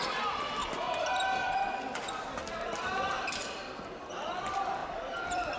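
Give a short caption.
Badminton play in a large hall: sharp racket hits on the shuttlecock and footfalls on the wooden court floor, under continual voices echoing around the hall.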